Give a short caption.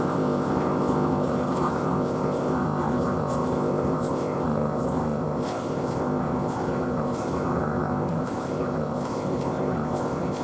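Sailing boat's motor running steadily at an even pitch, with no change in speed.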